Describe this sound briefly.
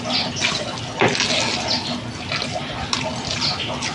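Wet squelching of minced pork being kneaded by hand in a stainless steel pot.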